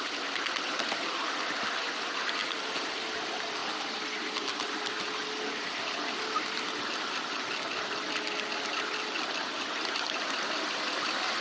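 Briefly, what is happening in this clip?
A 5-inch gauge model of the Western-class diesel locomotive D1065 running along the track.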